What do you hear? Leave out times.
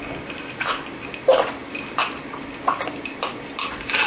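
Chewing and biting into pizza close to a microphone.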